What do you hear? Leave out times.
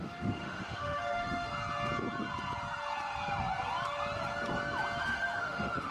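Outdoor tornado warning sirens sounding.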